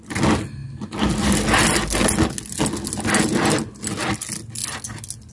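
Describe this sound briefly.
Beads of a handmade beaded handbag clicking and rattling against each other as the bag is handled, in irregular bursts with short pauses and a few sharper clacks.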